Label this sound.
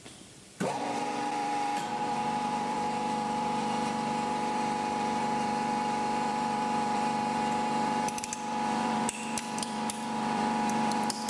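hydraulic press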